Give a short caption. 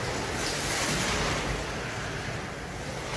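Pool water splashing and sloshing as a beluga whale surges at the pool's edge and pushes water up onto the ledge.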